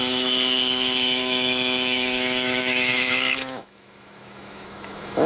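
Soldering gun with a loop tip buzzing steadily while it is drawn along a speaker's plastic frame to cut it, stopping suddenly about three and a half seconds in. A short squeak follows near the end.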